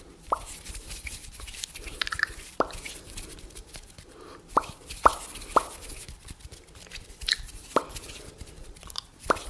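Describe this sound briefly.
Close-miked ASMR mouth sounds: a string of separate wet pops and clicks.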